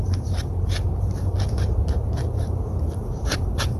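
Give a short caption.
Palette knife scraping and dabbing oil paint across a stretched canvas.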